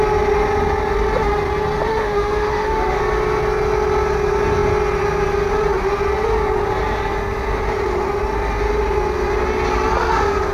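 Small red Fairy Air 33 toy quadcopter flying low, its four small motors and propellers giving a steady buzzing whine that wavers slightly in pitch as it manoeuvres.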